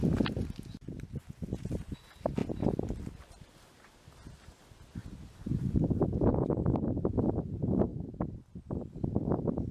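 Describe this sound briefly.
Footsteps walking on a wet gravel path, in a few stretches of steady walking with quieter pauses between them.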